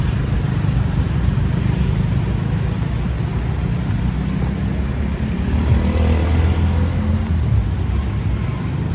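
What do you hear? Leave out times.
Road traffic: cars and motorbikes going by, a steady low rumble of engines and tyres.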